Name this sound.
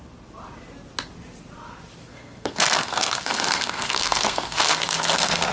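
plastic bag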